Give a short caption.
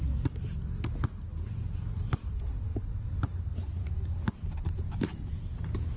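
Basketball bouncing on an outdoor court.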